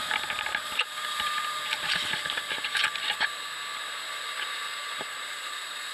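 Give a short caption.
Steady rushing noise of a motorboat running at speed, wind and churning water hissing past.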